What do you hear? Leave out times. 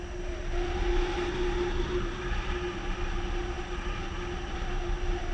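Wind buffeting the camera microphone in free flight under a tandem paraglider.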